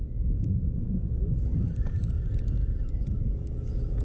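Wind buffeting the microphone: a loud, steady low rumble, with a few faint clicks over it.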